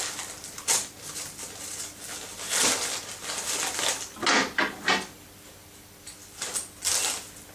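Tissue paper rustling and crinkling as it is wrapped and pressed around a bouquet's stems, broken by a few short sharp clicks, the two loudest about four and a half seconds in.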